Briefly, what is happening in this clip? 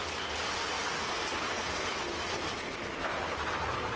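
Big Thunder Mountain Railroad's mine-train roller coaster cars running along the track, heard from aboard the ride: a steady noise of wheels on rail.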